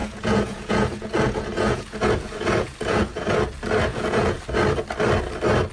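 A steady rhythmic rasping, about two and a half scraped strokes a second, keeping an even beat.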